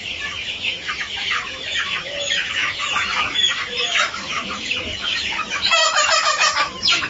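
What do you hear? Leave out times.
A flock of tiger chickens clucking and chirping, with three long crowing calls from young roosters.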